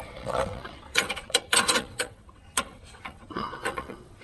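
Open-end wrenches clicking and clinking against a brake line fitting as it is tightened, in a run of short, irregular metal ticks.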